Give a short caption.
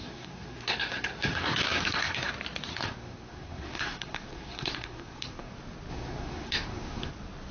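Plastic crinkling and rustling as a jam pouch and a plastic piping bag are handled and filled, with scattered small clicks and taps.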